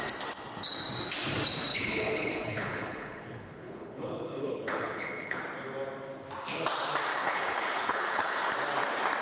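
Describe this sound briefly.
Table tennis rallies: a celluloid ball clicking rapidly back and forth off the bats and the table, with short high squeaks of shoes on the hall floor and voices in between points.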